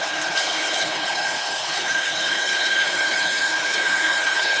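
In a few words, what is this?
heat gun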